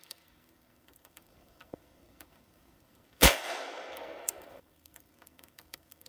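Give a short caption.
Suppressed .308 AirForce Texan big-bore air rifle with a DonnyFL Emperor suppressor.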